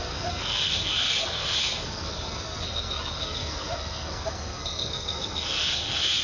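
Forest ambience: a steady high insect drone with short runs of rapid ticking, and two runs of loud rasping calls, three about half a second in and four near the end, each about half a second apart.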